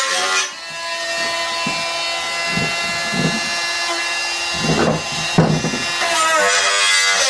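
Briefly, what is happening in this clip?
Dremel rotary tool grinding excess paint out of the bushing bore of a lower control arm, its high whine wavering up and down in pitch as it bears on the metal.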